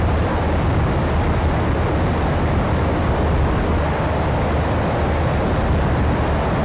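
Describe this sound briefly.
Onboard sound of a radio-controlled P-51 Mustang model: a steady, loud rush of propeller and motor noise with wind buffeting the camera. It fades as the throttle comes back for landing, dips almost away.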